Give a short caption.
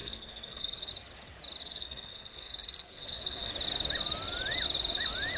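Night chorus of insects trilling in a steady, pulsing high buzz, with repeated short rising chirps.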